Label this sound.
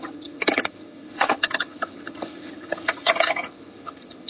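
hand plane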